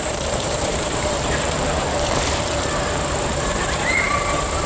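Crickets chirring steadily, a faint high continuous buzz in the background, with a faint short high note about four seconds in.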